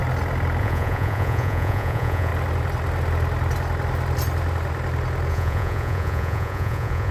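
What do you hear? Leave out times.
Nuffield tractor engine running steadily at low revs while pulling a plough, a constant low engine note throughout.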